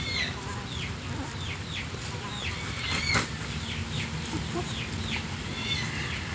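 Chicks peeping over and over in short, high, falling cheeps, several a second. There is a single sharp click about three seconds in.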